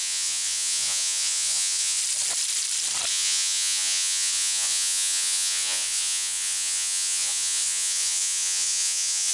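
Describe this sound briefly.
Sausages and burgers sizzling on a kettle grill's grate: a steady hiss with scattered sharp clicks and pops.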